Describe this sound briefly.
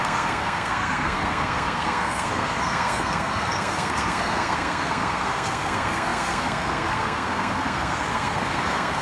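Steady background noise, with small birds chirping in short high notes now and then.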